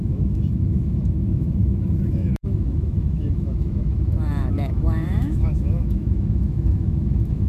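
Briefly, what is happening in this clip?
Airliner cabin noise during descent: a steady low rumble of engines and airflow, with faint voices heard over it at times.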